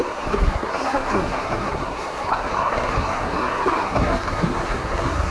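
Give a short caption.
Wind buffeting the microphone over the wash of sea waves on the rocks.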